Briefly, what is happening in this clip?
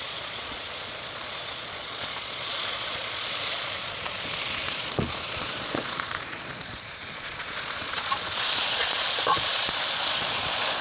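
Sliced peppers, tomatoes and beans sizzling in an oiled skillet.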